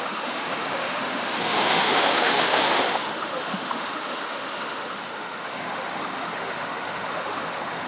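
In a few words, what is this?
stream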